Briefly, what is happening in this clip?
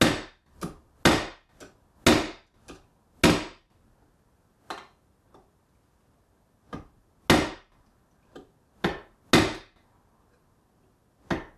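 Claw hammer blows on the Simplex push-button lock of a steel pistol box, some two dozen sharp metallic strikes in irregular groups with short pauses. The blows are knocking the lock's unreinforced combination chamber through the lid.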